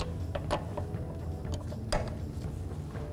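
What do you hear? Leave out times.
Lug nuts cracking loose under a breaker bar and socket.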